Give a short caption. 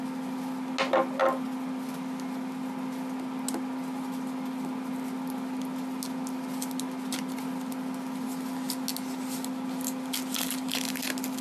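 Clear plastic shrink wrap on an iPhone 6 box being torn along its pull strip and peeled off.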